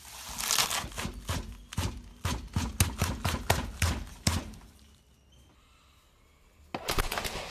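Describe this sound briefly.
Car tyre crushing a white radish: a rising crunch.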